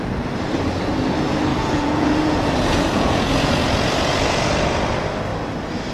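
Freightliner Class 70 diesel locomotive's GE PowerHaul V16 engine running as it approaches hauling a container train: a steady engine drone with a faint whine, swelling a little around the middle.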